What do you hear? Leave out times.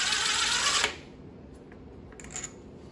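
A cordless power tool runs in two bursts.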